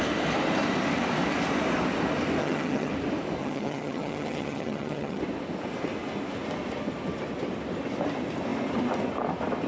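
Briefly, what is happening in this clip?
SBB Re 421 electric locomotive (an Re 4/4 II variant) and its string of passenger coaches running past: a steady rumble of wheels on rail with clicks over rail joints and points, and brief wheel squeals.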